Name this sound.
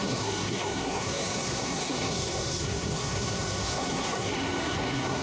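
train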